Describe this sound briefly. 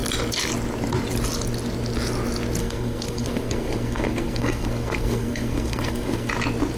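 Close-miked eating of rotisserie chicken: meat pulled apart by hand and chewed.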